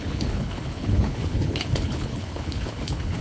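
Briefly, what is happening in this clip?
Thunder rumbling over steady rain.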